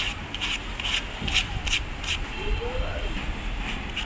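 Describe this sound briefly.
Hands handling a Karbonn Jumbo K9 plastic keypad phone.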